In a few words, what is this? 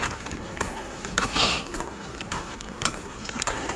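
footsteps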